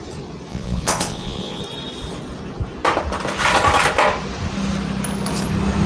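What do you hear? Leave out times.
Small metal engine parts clinking and tapping against the aluminium crankcase of a Hero HF Deluxe engine during assembly.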